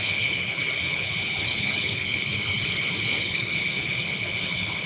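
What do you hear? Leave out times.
Night chorus of crickets and other insects: steady high chirring.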